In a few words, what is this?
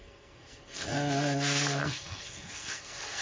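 paper rustling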